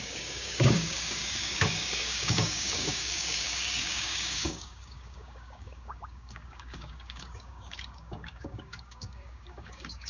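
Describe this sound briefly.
Faucet running water into a stainless steel bowl in a sink, with a few sharp knocks of metal on metal.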